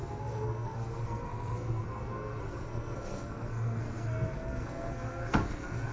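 Running sound of a Seibu 2000 series electric train, gathering speed: several motor tones rise slowly and together in pitch over a steady low rumble. There is one sharp click about five and a half seconds in.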